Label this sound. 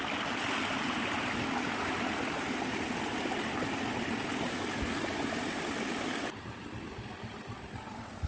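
stream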